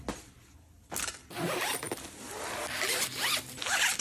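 Zipper on a fabric packing cube being pulled shut: a continuous zipping rasp that starts about a second in, after a few faint fabric handling sounds.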